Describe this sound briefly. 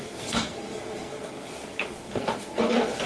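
Kitchen knife knocking on a cutting board as an onion is cut, in separate strokes.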